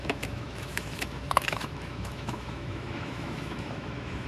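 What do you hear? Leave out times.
Black plastic trash bag and garden fabric liner crinkling and rustling as they are handled and pressed into a laundry hamper, with sharp crackles scattered throughout.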